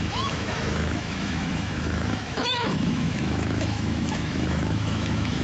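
Cats purring steadily while nursing a litter of kittens, with one short kitten mew about two seconds in and a couple of faint high squeaks.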